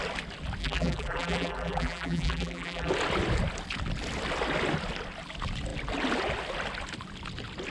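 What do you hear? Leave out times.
Water sloshing and splashing around an inflatable rowing boat as it is rowed, swelling with each oar stroke, with wind rumbling on the microphone.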